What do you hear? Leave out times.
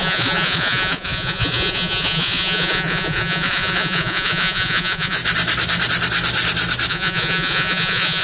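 A small brush scrubbing a white sneaker coated in a foamy baking soda and toothpaste paste.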